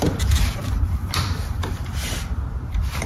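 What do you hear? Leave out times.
Ratchet wrench with an 8 mm socket loosening bolts on an ATV's pull-start cover: a few scattered sharp metal clicks over a faint rustle of handling.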